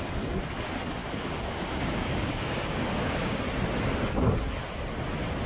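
Heavy ocean surf breaking against rock cliffs and into a sea cave, a steady rumbling wash with a louder surge about four seconds in, mixed with wind buffeting the microphone.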